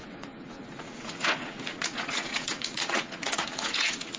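Paper adhesive labels being peeled off their backing liner by hand: irregular crinkling and crackling of the label paper, busiest from about one and a half seconds in.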